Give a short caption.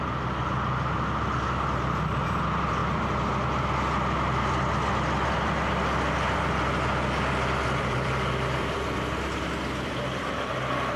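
Two CSR class (SDA-1) diesel-electric locomotives heading a container freight train, engines running as the train approaches.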